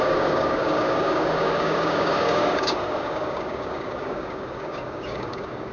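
A car's engine running with tyre and road noise as the car drives along, heard from inside the cabin by its dashcam. The sound is steady and eases slowly quieter, with a short high tick about two and a half seconds in.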